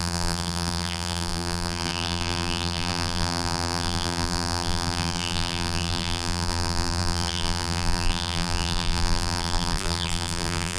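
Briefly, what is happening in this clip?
Insects buzzing steadily and birds chirping in woods.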